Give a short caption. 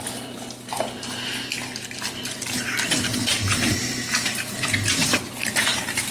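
Dogs eating raw chopped meat off a tiled floor: irregular wet smacking, chewing and licking, with scattered small clicks and taps.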